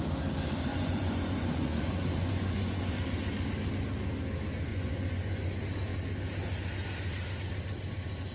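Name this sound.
passenger train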